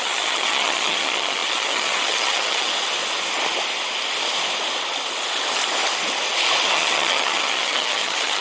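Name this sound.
sea waves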